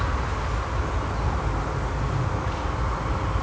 Utena, Lithuania, at the swamp near town
some swamp near my town...woodpeckers and so on...